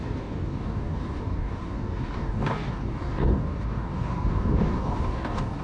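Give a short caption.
Wind rumbling on the microphone of a body-worn GoPro action camera, over city street traffic.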